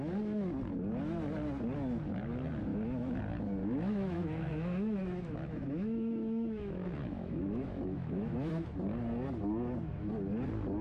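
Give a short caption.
Several 125cc two-stroke motocross bikes racing, their engines revving up and dropping back over and over as the riders work throttle and gears, with overlapping engine notes.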